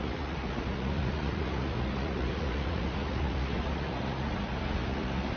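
Muddy floodwater and mudflow rushing down a street in a fast torrent: a loud, continuous rushing noise with a strong low rumble underneath.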